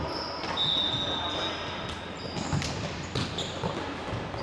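Futsal match play on an indoor court: a few sharp ball strikes, the louder one about three and a half seconds in, and a high thin squeak, all echoing in a large sports hall.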